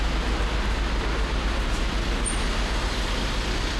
Trieste 1st of the year 2022: soundwalk
Saturday January 1st, 2022, walking in the centre town, on the pier, in and around Piazza Unità d'Italia.
Start at 2:15 p.m. end at 3:27 p.m. duration of recording 1h'12’21”
The entire path is associated with a synchronized GPS track recorded in the (kmz, kml, gpx) files downloadable here: